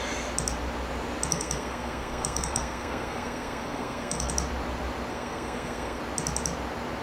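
Computer mouse buttons clicking in quick double clicks, about six times, a second or two apart, over a faint steady room hum.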